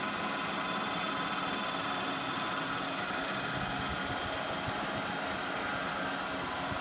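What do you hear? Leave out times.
Crankshaft grinding machine grinding the journals of a BMW M3 E36 crankshaft under a flood of coolant: a steady high hiss of the wheel on the steel over a hum of several steady machine tones.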